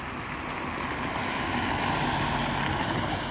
Sound effects > Vehicles
car rain 04
A recording of a car passing by on Insinöörinkatu 30 in the Hervanta area of Tampere. It was collected on November 7th in the afternoon using iPhone 11. There was light rain and the ground was slightly wet. The sound includes the car engine and the noise from the tires on the wet road.
car, engine, rain, vehicle